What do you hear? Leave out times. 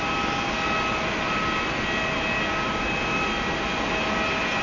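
Boeing 787-8's GEnx-1B turbofan engines at low taxi thrust: a steady jet whine made of several fixed high tones over a rushing hiss, holding level without spooling up.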